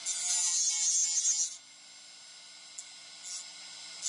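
Motor-driven grinding wheel of a carbide blade sharpener, with the carbide teeth of a Diablo oscillating multi-tool blade pressed into it: a loud, high grinding hiss for about a second and a half, then the motor runs on alone with a steady, quieter hum and a faint click.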